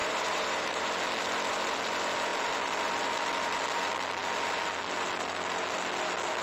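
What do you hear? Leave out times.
Motorcycle engine running under way with steady wind and road noise rushing over the microphone.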